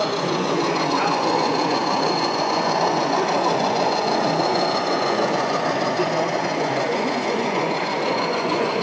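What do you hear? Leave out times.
Model diesel locomotive running along the layout track hauling a rake of tank wagons: a steady whirring of the electric motor and the wheels rolling on the rails.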